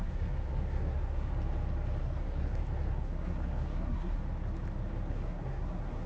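Steady low rumble of a car ferry's engines, with a faint even hum above it.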